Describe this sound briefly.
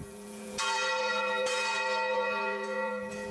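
A 368 kg church bell swinging right over in full rotation (volteo).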